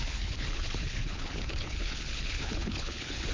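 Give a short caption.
Canyon Grizl gravel bike riding a forest trail covered in dry fallen leaves: the tyres rush and crackle through the leaf litter in a steady noise without let-up.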